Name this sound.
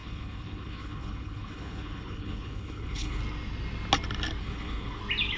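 outdoor ambience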